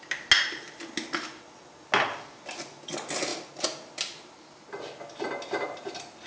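Kitchen utensils and seasoning containers clinking and clattering: an irregular run of sharp taps and knocks, busiest in the middle, ending on one sharp click.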